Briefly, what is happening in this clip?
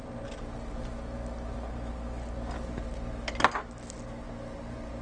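Steady air-conditioner hum, with scattered clicks and clatters of metal parts and connectors being handled as the computer's back plate and cables are refitted.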